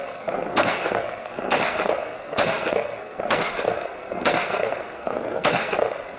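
AR-15 rifle with an EOTech sight firing seven aimed semi-automatic shots, about one a second, each crack followed by a short echo.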